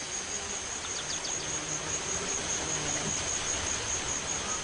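Insects trilling: one steady, high-pitched trill with a faint even pulse, over a soft background hiss.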